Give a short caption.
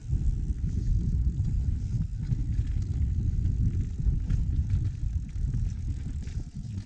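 Mountain bike riding down a dirt and root singletrack: a steady low rumble of tyres on the trail, with scattered sharp rattles and clicks from the bike.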